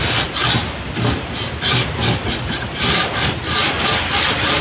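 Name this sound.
paintbrush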